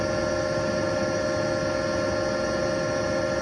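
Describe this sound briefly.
1995 Mazak Quick Turn 18N CNC lathe spindle running at speed with a steady whine.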